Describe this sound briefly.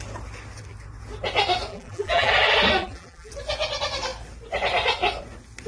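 Newborn piglets squealing.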